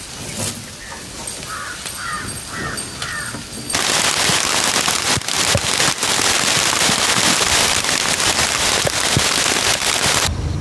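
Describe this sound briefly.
Meat sizzling on a grill over a fire, in loud steady hiss. In another stretch heavy rain falls steadily.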